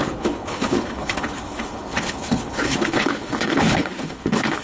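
Footsteps and scuffs on paving, a run of short, irregular knocks that grow louder and closer together in the second half.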